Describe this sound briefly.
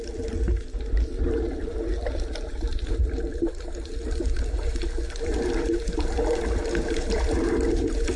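Muffled sloshing and gurgling of seawater around a camera held underwater while snorkeling, with a steady low rumble and irregular surges.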